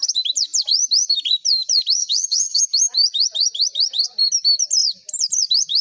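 White-eye (pleci) singing a fast, loud run of high, sharply sweeping chirps, several notes a second, without a break.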